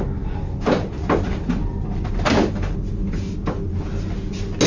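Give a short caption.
Rummaging through kitchen cabinets: a run of separate knocks and clunks as cabinet doors and things on the shelves are handled.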